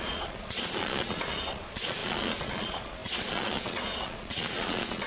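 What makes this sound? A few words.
glue machine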